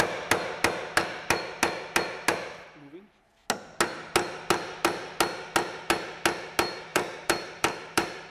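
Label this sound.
hammer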